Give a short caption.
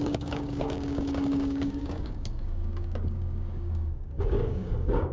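Front-load garbage truck running, its engine holding a steady pitch, with frequent metallic clanks and rattles over a heavy low rumble.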